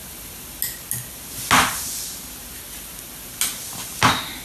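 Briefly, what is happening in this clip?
Six short, sharp taps and clicks of painting tools on a hard surface.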